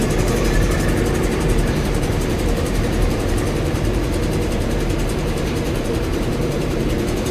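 A steady mechanical hum with a few constant tones and a low drone underneath, even throughout with no distinct knocks or pauses.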